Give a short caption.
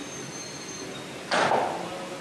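Marker pen writing on a whiteboard.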